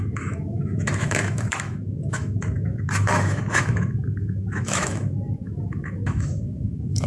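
Small plastic toy pieces, a palm tree and fence sections, being handled and set down on a cloth-covered surface: scattered light taps, clicks and short rustles, over a steady low hum.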